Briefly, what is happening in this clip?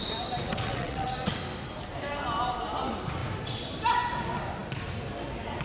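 Basketball game on a hardwood court in a large echoing sports hall: the ball bouncing, sneakers squeaking in short high chirps, and players calling out to each other.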